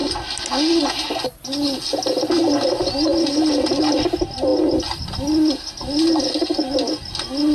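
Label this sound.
pigeon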